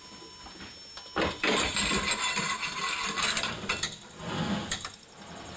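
Galvanized sheet-metal duct sections clattering and scraping as they are handled and fitted together by hand. A loud metallic clatter comes about one and a half seconds in, followed by more rattling and scraping.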